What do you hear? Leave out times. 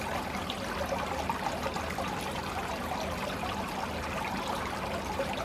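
Garden fountain running: water bubbling up from a brass nozzle and splashing back into a stone basin, a steady, unbroken splashing.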